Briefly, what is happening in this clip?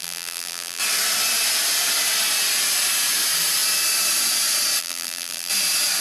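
Upright vacuum cleaner running loudly with a steady whine, its low hum dipping and rising in pitch.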